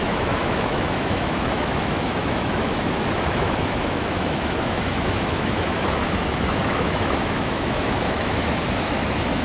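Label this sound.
river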